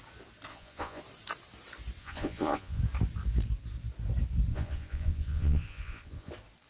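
Close-miked chewing and lip-smacking of a man eating rice and smoked pork by hand, with many short wet mouth clicks. A heavy low rumble rises from about two and a half seconds in and fades before the end.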